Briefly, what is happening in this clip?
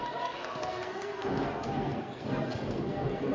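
Basketball being dribbled on a hardwood court.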